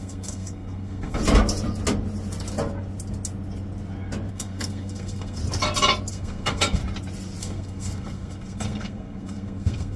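A metal microwave trim frame being handled and set down: irregular clatters, knocks and light rattles, loudest about a second in and again around five to six seconds in, over a steady low hum.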